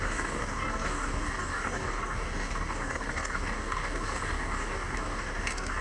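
A pan of spicy seafood stew boiling steadily on its burner, a continuous bubbling over a steady low rumble.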